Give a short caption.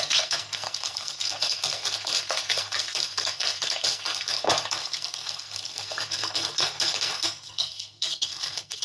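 Hand wire whisk beating eggs, sugar and orange zest in a glass bowl: a rapid, steady clicking of the wires against the glass.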